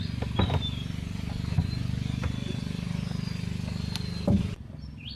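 A small motor running steadily with a fast pulsing beat, with a few sharp knocks and clicks, the loudest just before the motor sound cuts off suddenly near the end.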